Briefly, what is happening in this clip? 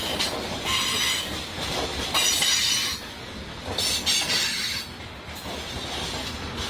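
Tank cars of an oil train rolling past close by: a steady rumble of steel wheels on rail, broken by frequent short, high-pitched wheel squeals.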